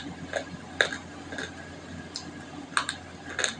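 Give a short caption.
Close-up mouth sounds of eating wet multani mitti (Fuller's earth) clay paste off a slate pencil.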